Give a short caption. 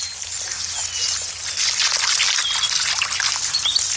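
Forest birds singing.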